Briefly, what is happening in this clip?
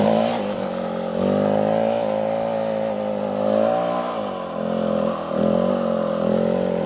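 Yamaha WR250F dirt bike's single-cylinder four-stroke engine running.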